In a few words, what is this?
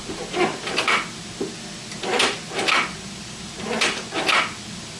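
car door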